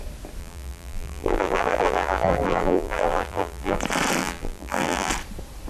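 A taster swishing a mouthful of red wine around the teeth and lips with small wet slurping sounds, starting about one and a half seconds in, then sucking air through the wine in two short hissing pulls near the end.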